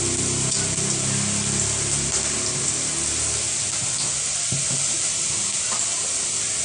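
Chopped onions frying in an aluminium pot, a steady sizzle, with two sharp clicks about one second and two seconds in.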